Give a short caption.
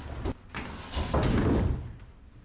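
Timber frame of a boarding platform knocking and scraping against a plank dock as it is heaved into place: a knock.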